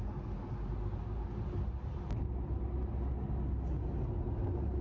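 Steady low rumble of road and engine noise inside a car's cabin while driving on the highway, with one faint click about two seconds in.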